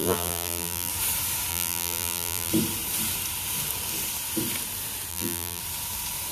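Rump steak sizzling steadily on a hot gas barbecue grill, its freshly flipped side searing on the grates, with a few soft knocks.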